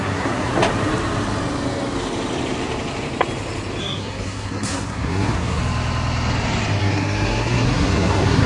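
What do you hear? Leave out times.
Diesel engine of a yard shunter tractor unit running as it manoeuvres.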